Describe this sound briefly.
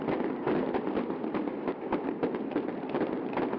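Dense, unbroken crackling and popping with many small irregular pops.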